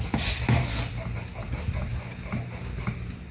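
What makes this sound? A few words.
wooden press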